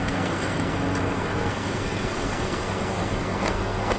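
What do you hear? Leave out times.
Cleaver chopping grilled chicken on a wooden board.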